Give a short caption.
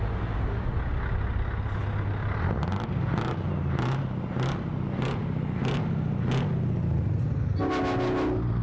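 Scania 164 V8 truck engine running very loud and being revved up and down over and over.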